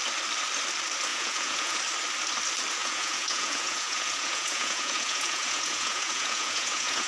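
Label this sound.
rain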